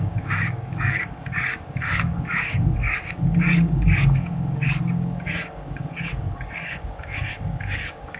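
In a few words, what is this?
knife cutting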